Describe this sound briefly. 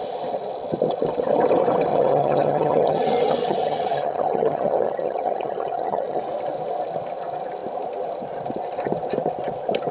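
Scuba diver breathing through a regulator underwater.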